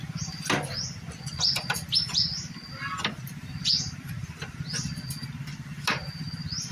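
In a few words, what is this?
bird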